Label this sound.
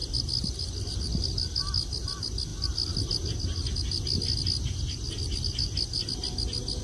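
insects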